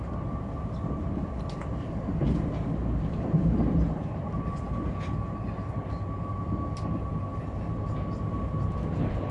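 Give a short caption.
Onboard running noise of an electric commuter train at speed: a steady rumble of wheels on rail with a faint high whine. It swells louder a few times along the way.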